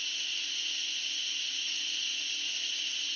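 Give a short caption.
The DCC sound system of an On30 0-4-2 Porter model steam locomotive plays a steady steam hiss through the model's small speaker, with a faint even hum under it. The locomotive is standing still, and the hiss has no exhaust beats in it.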